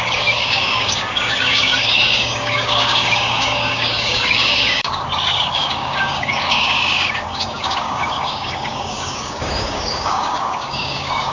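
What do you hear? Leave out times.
A large flock of sandhill cranes calling together, many overlapping calls forming a continuous chorus.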